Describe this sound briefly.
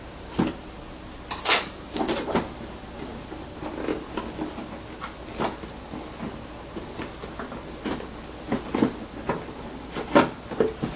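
Cardboard processor box being slit open and unpacked by hand: irregular scrapes, taps and rustles of card.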